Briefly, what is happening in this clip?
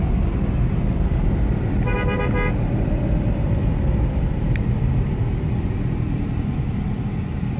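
Motor vehicle engine and road noise rumbling steadily, with three horn honks.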